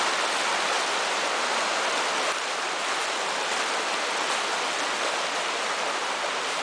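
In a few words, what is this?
stream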